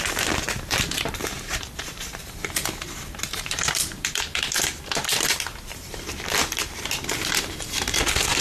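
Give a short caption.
Clear plastic bag crinkling as it is handled and opened close to the microphone: a dense run of small crackles.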